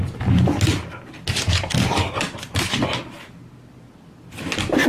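A dog chewing and crunching on something in quick crackling bursts, with a pause of about a second before a last short burst.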